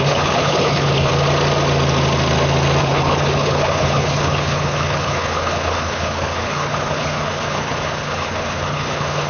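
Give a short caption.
The 1965 Morris Minor 1000's 1098cc four-cylinder engine idling steadily.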